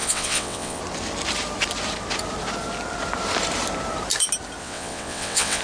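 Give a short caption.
Scattered clicks and light metallic clinks of a lineman's tools and gear against a wooden telegraph pole.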